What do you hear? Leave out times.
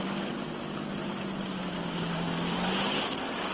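Lorry engines droning, the pitch slowly rising and falling, over a loud rush of splashing water as the trucks drive through meltwater on the ice.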